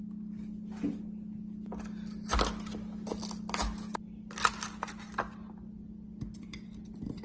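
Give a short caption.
Three short swishes of water in a bathtub.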